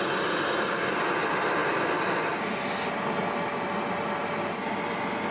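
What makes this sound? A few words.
vacuum cleaner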